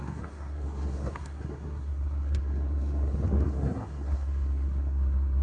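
Classic Motor Carriages Gazelle replica car driving along a road: a steady low rumble of engine and road noise mixed with wind buffeting on the microphone, growing a little louder over the second half.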